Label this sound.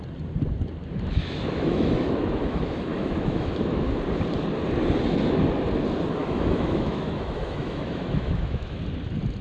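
ocean waves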